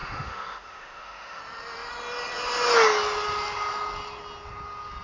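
Arrma Vorza RC car with a 2200kv brushless motor on 6S and a 30-tooth pinion, going flat out on a speed run. The high whine of motor and drivetrain grows louder, drops in pitch as the car passes about two and a half seconds in, then fades away.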